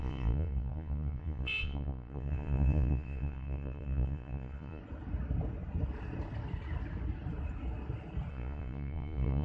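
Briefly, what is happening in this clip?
Wind rushing over the microphone of a moving Honda CD 70 motorcycle, with its small single-cylinder engine running underneath.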